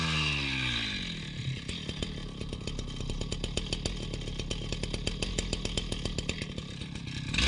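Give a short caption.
Two-stroke petrol disc cutter cutting a concrete kerb.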